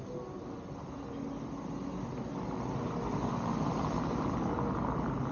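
A car driving past close by on a brick-paved street. The tyre and engine noise swells to its loudest about three and a half seconds in, then fades.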